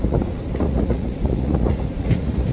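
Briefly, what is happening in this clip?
Passenger train running along the track: its wheels clatter and knock irregularly over the rails, above a steady running noise.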